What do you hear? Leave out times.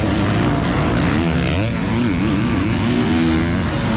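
Several motocross bikes racing on the track, their engines revving up and down, several at once.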